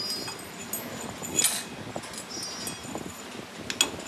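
Steel clinking and clanking of hand tools and parts at a lathe's four-jaw chuck: a chuck key working the jaws, and a rough axle-housing piece held in tongs being set against the machined steel bush. There is a short scrape about one and a half seconds in and a sharp metallic clank near the end.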